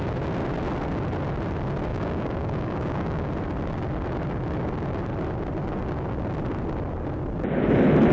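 Rocket launch rumble: a steady, deep noise of rocket engines climbing, which turns suddenly louder and fuller near the end.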